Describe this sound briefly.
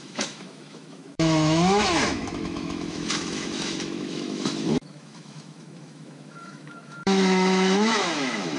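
Chainsaw revved to full throttle in four bursts while cutting tree sections. Within each burst the pitch climbs and sags, and it drops back between bursts.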